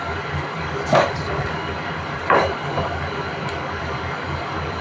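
Two sharp knocks about a second and a half apart, raw potatoes being set down on a wooden cutting board, over a faint steady hiss.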